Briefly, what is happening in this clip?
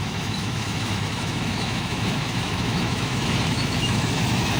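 Vintage Massey-Harris self-propelled combine harvester running while it cuts wheat: its engine and threshing machinery make a steady machine noise that grows louder as it draws closer.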